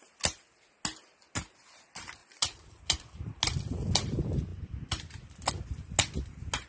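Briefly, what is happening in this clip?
Dry twigs and dead conifer branches snapping and crackling under foot and against bodies, with brush rustling, as people push through a dense thicket; the snaps come irregularly, a dozen or more sharp cracks.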